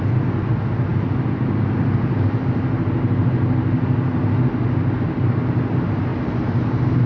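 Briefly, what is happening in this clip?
A car driving at freeway speed, heard from inside the cabin: a steady rush of tyre and road noise with a low engine hum underneath.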